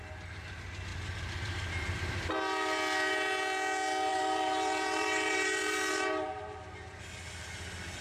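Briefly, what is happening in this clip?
CSX freight locomotive's air horn sounding the grade-crossing signal: two long blasts, a short one and a final long one, warning of the train's approach to the crossing.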